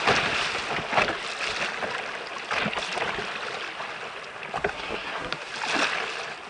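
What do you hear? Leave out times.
Rapids rushing and waves splashing against the bow of a foam kayak.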